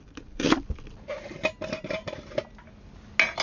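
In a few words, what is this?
knife chopping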